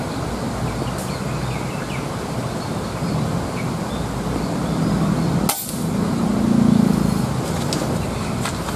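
A single sharp air rifle shot a little past halfway, firing a 4.5 mm pellet, over steady background noise.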